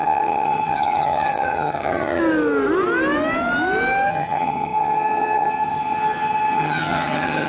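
Japanese fire engine's siren wailing: a long steady high tone slides down over about two seconds, a second wail following slightly behind, then climbs back up and holds before starting to fall again near the end.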